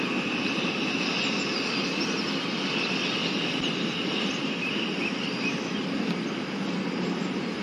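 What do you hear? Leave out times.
Steady outdoor background noise: a low, even rumble under a steady high hum, with a few faint short chirps.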